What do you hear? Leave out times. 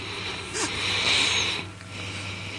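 Yorkshire terrier puppy snuffling.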